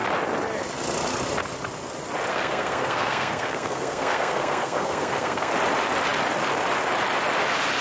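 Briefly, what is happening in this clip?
A go-kart's small gasoline engine running as the kart drives along, mixed with a steady rushing of wind and road noise on the microphone.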